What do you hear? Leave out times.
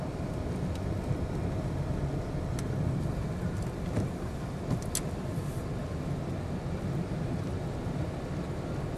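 Car driving on a road, heard from inside the cabin: a steady low engine and tyre rumble, with a few brief clicks.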